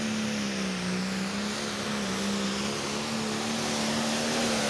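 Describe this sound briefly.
Limited Pro Stock pulling tractor's turbocharged diesel engine at full throttle, pulling the weight-transfer sled down the track.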